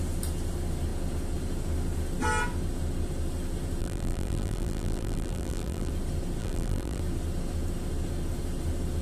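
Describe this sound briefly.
LiAZ-4292.60 city bus under way: steady low drone of engine and running gear.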